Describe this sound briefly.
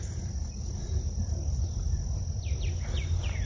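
Open pasture ambience: a steady high insect drone under a low rumble.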